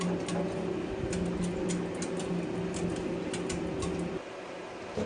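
Mineral spirits sloshing inside a Powerhorse trash pump's metal fuel tank as it is tilted and rocked by hand, with many small sharp clicks and taps, to loosen rusty sludge from the tank walls.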